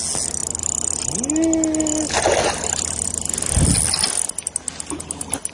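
Spinning reel giving fast ratchet-like ticking while a hooked fish is played on a bent rod, with one dull thump about three and a half seconds in.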